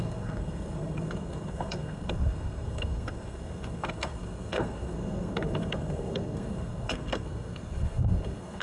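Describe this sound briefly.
1890s Atlas automatic steam engine running under a low rumble, with irregular sharp metallic clicks and knocks from a wrench on its valve linkage. The valve gear is being field-adjusted because the valve timing is off when the engine runs on its governor.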